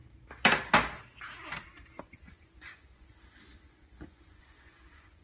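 Two sharp knocks about a quarter-second apart about half a second in, then a few faint clicks over a faint steady hum.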